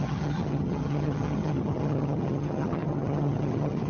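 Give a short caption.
Motorcycle engine running while riding, with wind rushing over the microphone.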